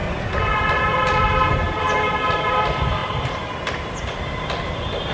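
A distant horn sounding a steady chord of several tones for about three seconds, then fading, over a low continuous rumble.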